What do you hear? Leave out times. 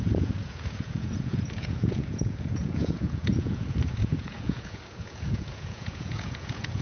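Bicycle rolling over a bumpy dirt track, heard from the rider's phone.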